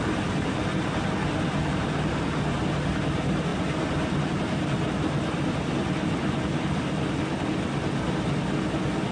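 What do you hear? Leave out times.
Samsung top-loading washing machine running through a cycle with a load of towels: a steady motor hum with the drum turning.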